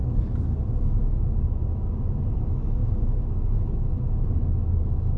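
Steady low rumble of a moving car, road and engine noise heard inside the cabin.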